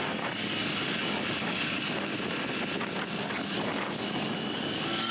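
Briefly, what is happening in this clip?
Triumph Tiger Sport 660's three-cylinder engine and exhaust under way.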